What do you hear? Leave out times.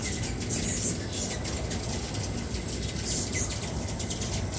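Many hummingbirds swarming a feeder: the hum of their wings, with scattered high chip calls.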